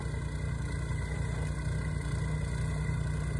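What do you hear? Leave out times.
An engine running steadily with a deep, even hum; its tone shifts slightly now and then.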